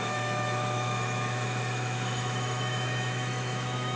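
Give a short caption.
Baker electric band sawmill running with a steady machine hum.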